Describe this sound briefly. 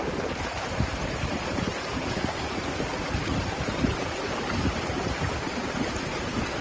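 Shallow rocky creek running steadily over stones. A few sharp clicks stand out.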